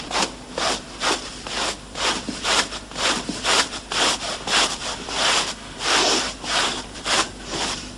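Hand brush scrubbing a rug in quick back-and-forth strokes, a rasping swish about twice a second.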